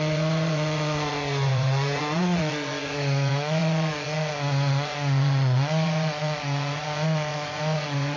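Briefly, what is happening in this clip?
ECHO CS-620P two-stroke chainsaw at full throttle cutting wood, its pitch dipping again and again under load.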